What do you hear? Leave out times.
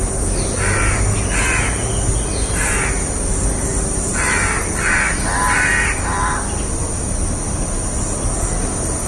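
House crow cawing in runs of two to five short, harsh caws.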